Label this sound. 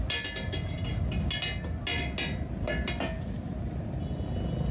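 egg whisking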